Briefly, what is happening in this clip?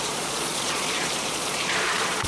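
Steady rain falling, with several short crinkles of a plastic sheet being spread and smoothed by hand.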